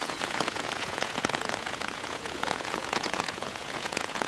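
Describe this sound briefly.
Steady rain falling on wet paving and puddles, a dense, even hiss of drops with fine ticks.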